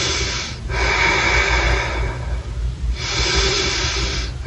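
A woman's faint, slow, deep breathing: about three long breaths in and out, each lasting around a second and a half.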